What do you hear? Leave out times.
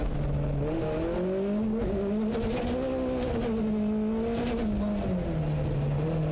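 Skoda Fabia Super 1600 rallycross car's 1.6-litre four-cylinder engine heard from inside the cockpit, revving hard. Its pitch climbs and drops again and again through gear changes and corners.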